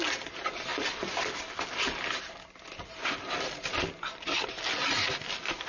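Cardboard box flaps being pulled open and plastic wrapping crinkling and rustling as a hardcover book is drawn out of the box, with short knocks of the cardboard. A brief falling hummed note from a voice right at the start.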